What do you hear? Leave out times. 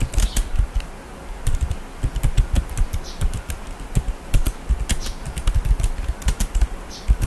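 Typing on a computer keyboard.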